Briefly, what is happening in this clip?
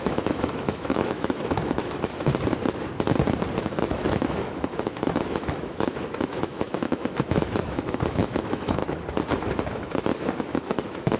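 Professional fireworks display finale: a dense, unbroken barrage of rapid cracks and bangs from many aerial shells bursting at once.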